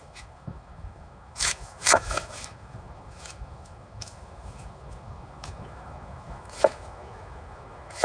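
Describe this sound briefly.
Kitchen knife cutting an onion on a wooden cutting board.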